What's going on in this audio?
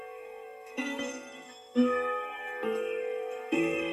Sound effects > Other mechanisms, engines, machines
CLOCKChim-Samsung Galaxy Smartphone, CU Grandfather Clock, Third Quarter Chimes Nicholas Judy TDC
A grandfather clock's third quarter chime.
Phone-recording, quarter, third-quarter